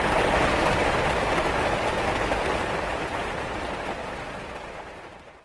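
Steady rain, a dense hiss that fades out gradually over the last few seconds.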